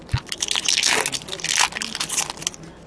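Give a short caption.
Wrapper of a hockey trading card pack being torn open and crinkled, with scattered clicks and handling rustle.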